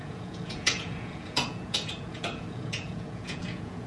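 Clothes hangers clicking against a wire closet rod as they are pushed along it one after another: about six sharp, irregular clicks.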